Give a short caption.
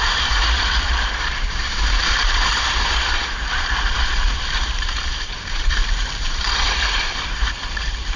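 Skis hissing and scraping over groomed snow through linked turns.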